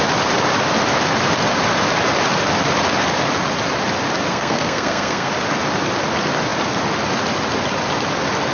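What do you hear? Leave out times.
Steady rain falling in a dense patter.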